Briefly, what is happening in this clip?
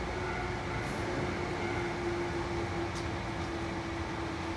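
Hankyu 5100-series electric commuter train running along the line, heard from the cab: a steady rumble of wheels on rail with a thin motor whine that slowly falls a little in pitch.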